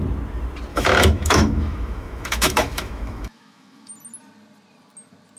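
Samsung top-loading washing machine lid being handled and shut with several clattering knocks, the loudest pair about a second in. After a sudden drop to quiet, faint short high beeps come a few tenths of a second apart as the course dial is turned.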